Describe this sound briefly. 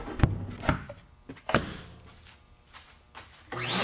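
Abrasive blast cabinet at work.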